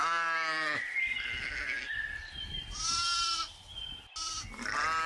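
Sheep bleating: three separate calls, each under a second long, about half a second in, in the middle and near the end.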